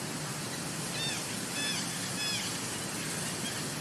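A baby macaque giving three short, high, arched coo calls about half a second apart, over a steady hiss.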